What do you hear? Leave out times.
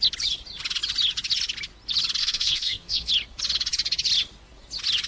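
House sparrows chirping, a dense run of quick, overlapping chirps broken by short pauses.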